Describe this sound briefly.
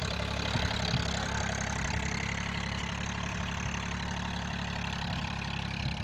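Tractor engine running steadily under load, pulling an implement through the field.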